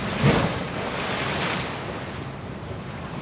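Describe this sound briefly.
A polar bear plunging into its pool.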